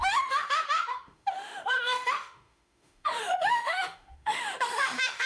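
A girl laughing hard in four loud bouts of rapid ha-ha pulses, with short breaks for breath between them.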